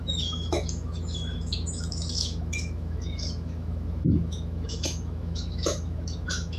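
Metal fork scraping and clicking against a stainless steel pot as spaghetti is twirled and lifted, in many short irregular clicks, with one louder dull thump about four seconds in. A steady low hum runs underneath.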